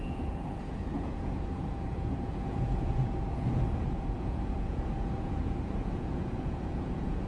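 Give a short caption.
Hanshin 8000 series electric train running, a steady rumble of wheels on rail.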